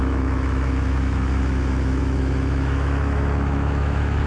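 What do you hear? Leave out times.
Small aircraft's engine running steadily in flight, heard from a camera mounted on board.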